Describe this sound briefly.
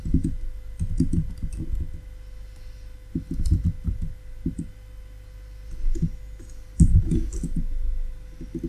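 Computer keyboard keys clicking in irregular bursts of typing, with short pauses between bursts.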